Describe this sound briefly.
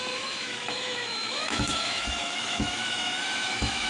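Electric precision screwdriver driving small screws into a 3D-printed plastic case.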